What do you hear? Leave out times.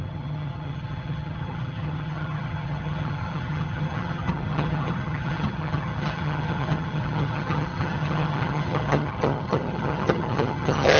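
Soviet LV-class steam locomotive approaching and passing close by: a low rumble that builds.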